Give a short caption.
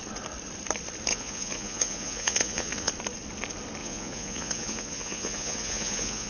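Mountain bike rolling along a dirt forest trail covered in dead leaves: steady tyre and rolling noise.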